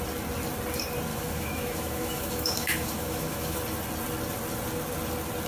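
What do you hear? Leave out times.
Aquarium water trickling and dripping over a steady hum from a tank pump or filter.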